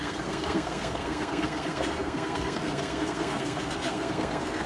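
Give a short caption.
Aluminium pressure-cooker still boiling eucalyptus leaves over a lit gas burner, giving a steady hiss and simmer.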